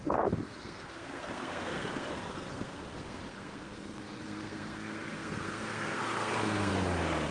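Wind and road noise from riding along an asphalt road, with one sharp knock about half a second in. Near the end a passing vehicle's engine swells and drops in pitch as it goes by.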